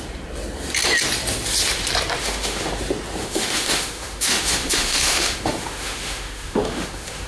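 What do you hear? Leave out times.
Thin cherry wood veneer sheets rustling and crackling irregularly as they are handled, in scattered dry clicks over a low steady hum.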